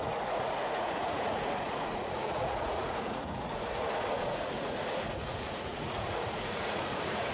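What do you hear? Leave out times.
An electric-hauled freight train of flat wagons loaded with containers rolling past, its wheels rumbling and clattering on the track.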